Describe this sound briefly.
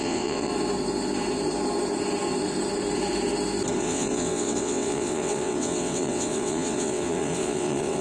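Belmash floor-standing drill press with its induction motor and variable-speed drive set to the lowest speed, a 12 mm twist drill cutting into a steel rectangular tube.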